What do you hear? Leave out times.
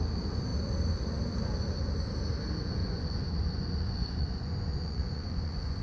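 Freight train running across a railway bridge: a steady heavy rumble.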